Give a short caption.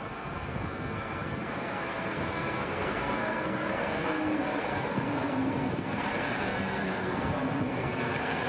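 Siemens Vectron electric locomotive and its passenger coaches passing through at speed without stopping.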